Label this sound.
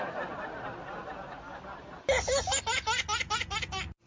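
baby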